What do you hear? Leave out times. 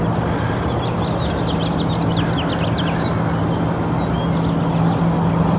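Distant birds chirping now and then over a steady low hum of outdoor background noise.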